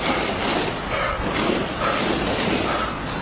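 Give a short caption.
Body-worn police camera audio while the officer moves at speed: rubbing and jostling of the camera against his gear, with repeated thuds.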